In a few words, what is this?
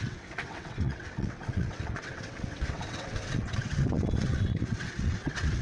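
truck engine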